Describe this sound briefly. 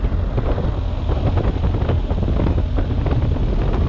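Wind buffeting the action camera's microphone, with a BMW R 1250 GS motorcycle's boxer-twin engine running steadily beneath it and its tyres crackling over loose gravel.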